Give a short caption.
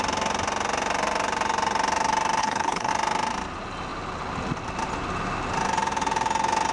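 A first-generation Ford Focus engine running at idle.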